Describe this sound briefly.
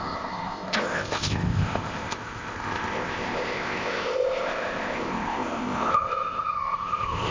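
A car driven fast: the engine and road noise run steadily.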